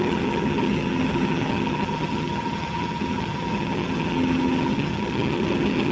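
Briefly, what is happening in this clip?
Motorcycle engine running steadily at road speed, with wind and road noise.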